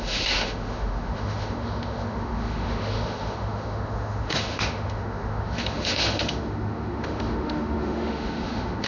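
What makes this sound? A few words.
bow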